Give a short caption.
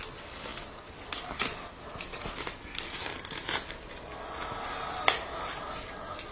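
Paper-and-plastic packaging of a microSD card being crinkled and torn open by hand.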